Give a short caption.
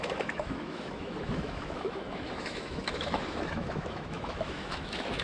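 Harbour water lapping against a timber wharf, with wind buffeting the microphone and scattered light clicks and taps throughout.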